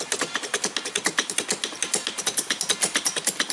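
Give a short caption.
Hand-worked hydraulic bottle jacks clicking: irregular metallic clicks.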